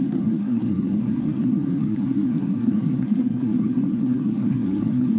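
Steady cabin noise inside a Boeing 777-300ER in flight: a constant low rumble of airflow and engine noise, with a faint steady whine above it.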